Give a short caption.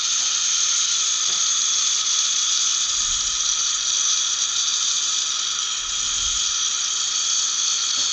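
Dental micro-suction running: a fine suction tip drawing air and fluid at an implant site, giving a steady high-pitched hiss.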